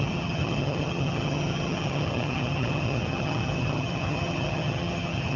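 Steady evening chorus of insects, a continuous high-pitched trill, over a low steady rumble.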